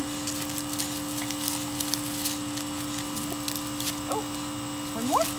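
A steady low hum, with faint voices briefly near the start and again near the end.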